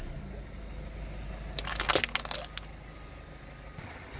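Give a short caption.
A car's engine runs low and steady while its tyre rolls over plastic toys and toothpicks on asphalt, with clusters of sharp cracks and crunches as they break.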